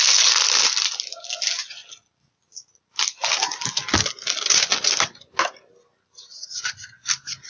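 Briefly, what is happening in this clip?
Packaging of a new tarot card deck being torn open, with crinkling wrapping, in three stretches of tearing with short pauses between.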